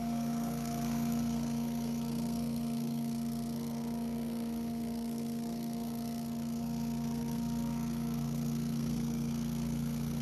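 Billy Goat debris loader's 18 hp Vanguard V-twin engine and vacuum impeller running steadily at speed, a constant engine-and-fan drone.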